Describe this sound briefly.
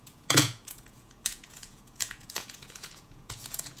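Foil booster pack of Pokémon cards crinkling as it is handled and torn open.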